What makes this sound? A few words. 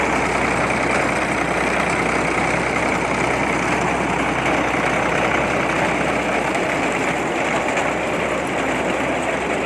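drilling rig engine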